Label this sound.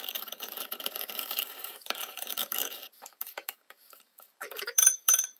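egg beater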